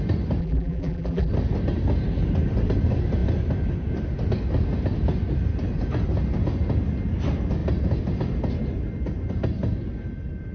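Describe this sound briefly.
Freight train of covered hopper cars rolling past at close range, a steady low rumble with wheels clicking over the rail joints.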